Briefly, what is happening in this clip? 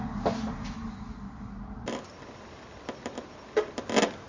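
Light clicks and clinks of a tyre-plug kit's probe tool being handled and unscrewed from the nozzle left in the tyre tread.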